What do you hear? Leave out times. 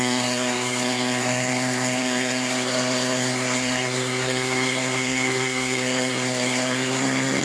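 Portable fire pump engine running at high revs, driving water through the attack hoses.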